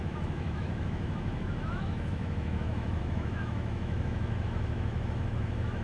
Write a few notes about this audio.
Ferry (Ongiara) from Hanlan's Point terminal to mainland terminal.